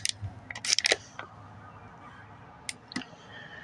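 Light handling noise: a few short rustles and clicks in the first second and a half, then a faint hush with two short ticks about three seconds in.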